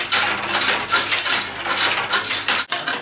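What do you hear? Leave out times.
Amplified styrofoam rubbing and scraping: a foam block on a wire rod dragged against a large foam disc, making a dense, continuous crackling, squeaking and rattling texture.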